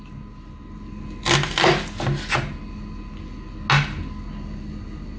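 Kitchen knife slicing half a red onion on a bamboo cutting board: a quick run of four chops, the blade knocking on the board, starting about one and a half seconds in, then one more chop near four seconds.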